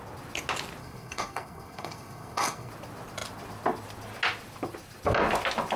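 A run of light footstep-like taps on a hard floor, roughly two a second, then a wooden front door is shut with a heavy thud near the end, followed by a quick rattle of clicks from its latch and lock hardware.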